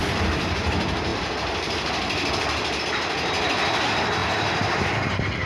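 Mine-train roller coaster cars of Big Thunder Mountain Railroad running along the track: a loud, steady, dense rattle that carries on without a break.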